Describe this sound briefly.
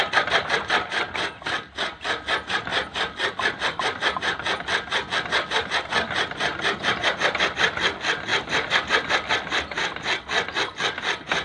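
Bull-driven chaff cutter chopping fodder: a fast, even rhythm of rasping cutting strokes that runs on steadily.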